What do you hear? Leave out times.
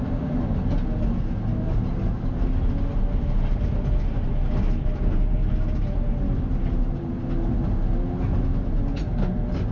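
Case 800C motor grader's diesel engine running steadily.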